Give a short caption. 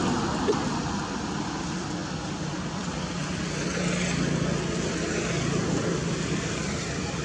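A motor vehicle's engine running steadily.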